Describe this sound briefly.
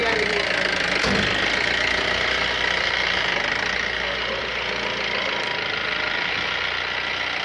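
Car engine idling steadily.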